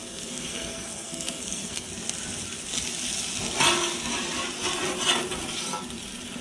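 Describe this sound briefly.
Eggs and chopped beef sizzling on a Blackstone flat-top griddle, with a metal spatula scraping and tapping on the steel cooking surface a few times.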